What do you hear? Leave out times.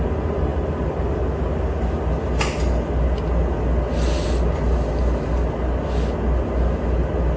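Tugboat engines running under power, heard inside the wheelhouse as a steady low drone, with a few faint clicks over it.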